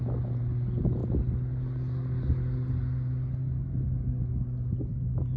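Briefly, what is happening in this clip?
Supercharged Sea-Doo RXP 215 jet ski with its muffler deleted, running at speed across open water and heard from a distance as a steady engine drone. Wind buffets the microphone throughout.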